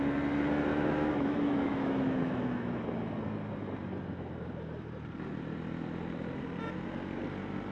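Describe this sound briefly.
Motorcycle engine running at a steady cruise under wind rush.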